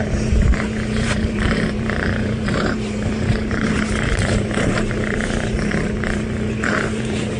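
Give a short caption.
Orange tabby kitten purring softly and steadily.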